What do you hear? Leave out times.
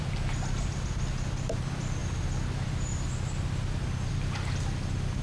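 Steady low drone of a small engine running at an even speed, with high, thin chirps coming and going over it and a few light clicks.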